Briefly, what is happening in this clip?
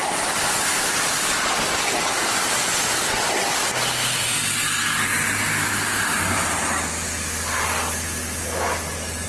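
Hypertherm MAXPRO200 plasma torch cutting 12 mm steel at 200 amps on oxygen over a water table.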